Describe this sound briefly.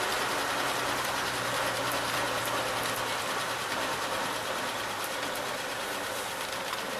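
1949 Bedford OB coach's straight-six petrol engine running under way, heard from inside the cab with road noise. It eases off a little.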